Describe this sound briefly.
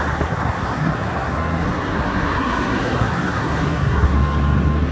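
City traffic at an intersection: cars and an articulated city bus driving past, engines and tyre noise.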